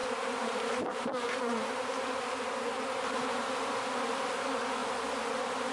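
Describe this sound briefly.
A swarm of honey bees buzzing in a steady, dense hum.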